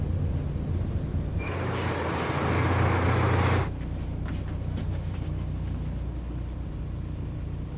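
Bus engine running with a steady low hum. A loud pneumatic air hiss starts about one and a half seconds in, lasts about two seconds and cuts off sharply.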